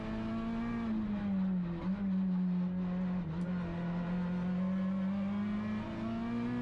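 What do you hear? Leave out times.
Citroën C2 R2 Max rally car's four-cylinder engine, heard from inside the cabin at full stage pace.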